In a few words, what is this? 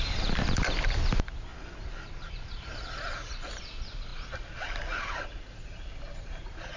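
wind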